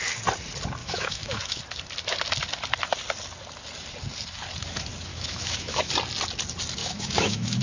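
A large mastiff-type dog snapping and biting at the spray from a garden hose: the water hisses and splatters, with many short sharp snaps and splashes as the jaws close on the jet.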